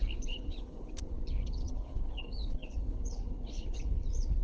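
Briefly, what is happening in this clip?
Songbirds chirping and trilling from the lakeside trees over a steady, uneven low rumble.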